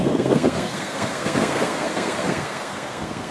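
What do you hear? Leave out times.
Small waves breaking and washing in over the sand at the water's edge.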